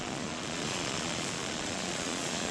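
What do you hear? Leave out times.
Heavy ocean surf: a steady, continuous rush of large waves breaking.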